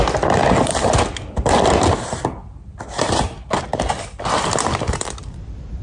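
Paper takeout bag rustling, then aluminium foil crinkling as foil-wrapped tacos are unwrapped by hand, in two spells with a short pause between; the crinkling stops a little over four and a half seconds in.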